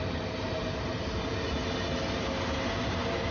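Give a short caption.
Frecciarossa 1000 (ETR400) high-speed electric train running past, a steady whine over the rumble of its wheels on the rails.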